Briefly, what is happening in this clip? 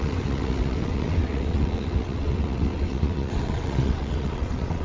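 Passenger train running along the track, heard from aboard at an open window or door: a steady, loud rumble of the carriage and wheels on the rails, unchanging throughout.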